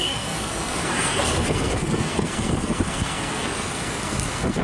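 Steady rumble of a vehicle's engine and road noise while driving through city traffic, heard from on board.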